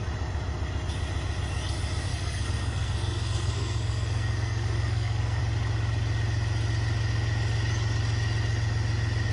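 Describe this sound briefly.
BNSF diesel-electric locomotives pulling a double-stack container train away from a stand.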